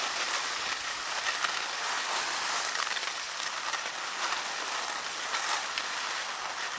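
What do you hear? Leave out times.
Skis sliding over hard-packed groomed snow: a steady scraping hiss that swells and fades a little as the skis turn.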